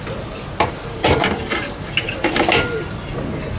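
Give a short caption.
A series of sharp clicks and knocks from the parts of a compact PC case being handled and fitted.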